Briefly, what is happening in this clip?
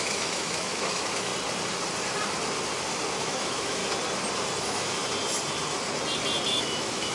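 Steady noise of heavy city road traffic: cars, buses, motorcycles and auto-rickshaws passing.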